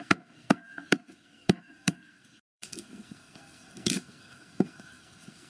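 Metal cleaver scaling a fish on a wooden chopping board: six sharp knocks of the blade against the board, about two and a half a second, each with a brief metallic ring. After a short break come a softer scrape and one more single knock.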